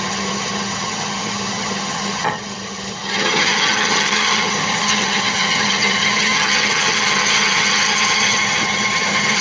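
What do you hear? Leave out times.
Wood lathe running with a long drill bit boring lengthwise into a walnut log, the log fed onto the bit by the tailstock. A steady motor hum carries throughout.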